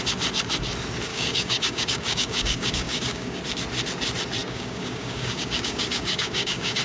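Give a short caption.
Hand scrubbing with an abrasive, rubbing corrosion off the metal stud of a DeWalt wet tile saw trolley where a guide-wheel bearing seats.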